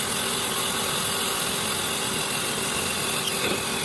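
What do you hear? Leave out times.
Metal lathe running under cut, a steady spindle-and-gear hum with the hiss of a carbide tool boring and turning a metal sleeve.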